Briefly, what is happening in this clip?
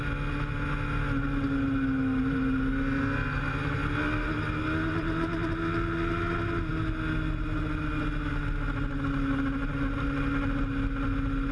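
Suzuki GSX-R750 K1's inline-four engine running hard on track over wind rush, heard from the onboard camera.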